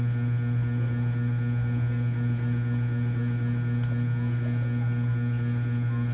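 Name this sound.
hum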